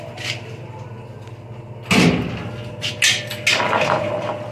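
A door being opened: a scraping slide about two seconds in, followed by a couple of sharp knocks.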